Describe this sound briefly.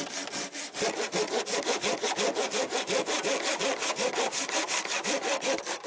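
Hand saw cutting through thin plywood in fast, continuous strokes, stopping briefly a few times.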